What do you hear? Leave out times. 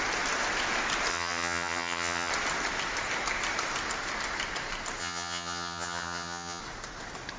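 Audience applauding.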